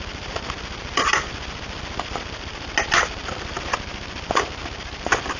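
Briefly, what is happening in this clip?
Itazura coin bank being handled and worked.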